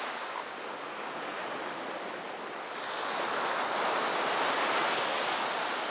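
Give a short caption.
Sea surf breaking and washing up a sandy beach.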